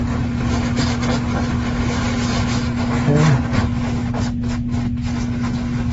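Bristle paintbrush scratching and patting on a stretched canvas in soft, irregular strokes, over a steady low hum.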